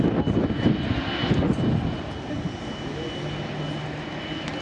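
Airbus A340-300's four CFM56 jet engines at takeoff power during the takeoff roll, heard from a distance as a crackling rumble. The rumble is heaviest over the first two seconds, then settles into a steadier hum.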